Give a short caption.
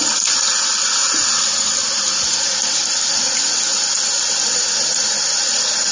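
Tap water running into a basin.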